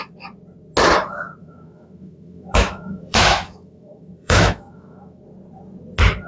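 Sharp slaps of a hand striking a person's bare back during percussive spinal treatment by a bone-setter. There are about eight blows at uneven intervals, with a couple of lighter ones among them.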